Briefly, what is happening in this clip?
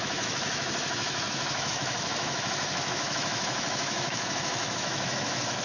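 Citrus grading machine running: its motor-driven conveyor and rotating perforated sizing drums make a steady mechanical noise with a low steady hum as the fruit pass through.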